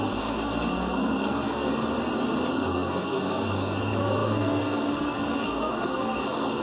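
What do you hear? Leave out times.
Steady background noise.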